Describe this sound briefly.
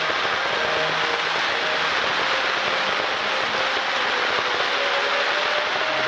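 Steady, continuous hiss of fountain fireworks (gerbs) burning on a frame set piece, with no bangs.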